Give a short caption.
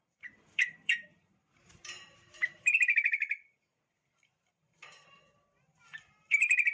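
Female yellow-vented bulbul (trucukan) giving its rapid chattering in-heat call, the 'ngerol' used to draw a male. It comes in repeated fast, stuttering bursts.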